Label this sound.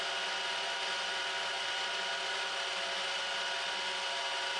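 lathe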